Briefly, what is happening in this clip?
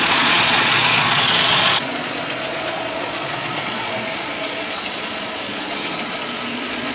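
Märklin HO model freight train running on a layout, two Re 4/4 II locomotives pulling container wagons: a steady rolling and motor noise.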